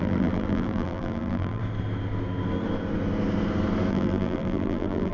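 Sport motorcycle engines and exhaust running at a steady highway cruise, with wind and road noise over them.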